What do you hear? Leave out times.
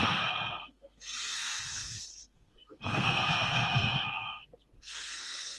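A man's slow, deliberate breathing in and out, paced as in yoga breathing while resting in a pose.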